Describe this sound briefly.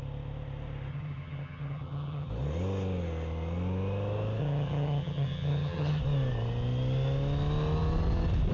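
Kawasaki Z900RS Cafe's inline-four engine running steadily.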